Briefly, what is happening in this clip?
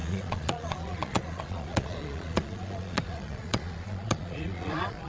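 Cleaver chopping through fish on a wooden chopping block.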